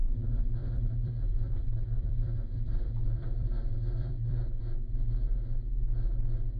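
Steady low drone of a gondola cabin riding along its haul rope, heard from inside the enclosed cabin.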